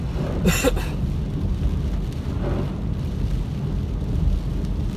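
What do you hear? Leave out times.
Car driving on a rain-soaked road, heard from inside the cabin: a steady low rumble of engine and tyres on wet pavement.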